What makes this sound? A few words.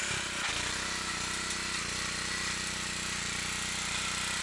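tiller engine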